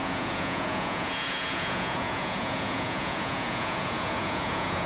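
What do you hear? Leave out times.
Loud, steady noise of heat-treatment plant machinery: a constant hissing rush with faint high whines that come and go.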